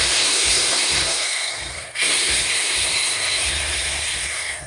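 Air hissing through a Hive RTA rebuildable tank atomizer as a long, hard drag is taken on it. The hiss runs about two seconds, breaks off briefly, then comes back for nearly three seconds and fades.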